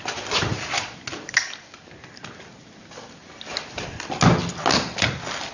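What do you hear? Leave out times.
A football kicked and bouncing on asphalt: a few sharp thuds, with footsteps and scuffs between them.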